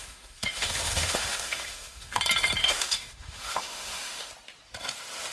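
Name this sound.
hoe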